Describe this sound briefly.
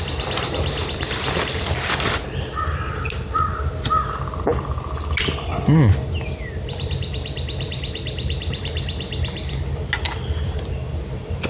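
Sharp, scattered clicks of lighters being sparked as cigars are lit.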